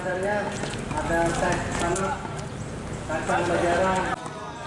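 Voices of people talking and calling out on open tennis courts, with scattered sharp pops of tennis balls being struck by rackets and bouncing during a rally. The sound dies down to a lull for the last second.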